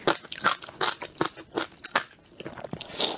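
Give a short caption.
Close-miked chewing and wet mouth sounds of a person eating, a dense, irregular run of sharp clicks and smacks.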